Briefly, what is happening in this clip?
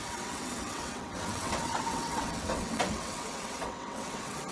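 Takisawa EX-110 CNC lathe running, with a steady hiss of coolant spray inside the guard, a faint steady hum, and scattered light ticks.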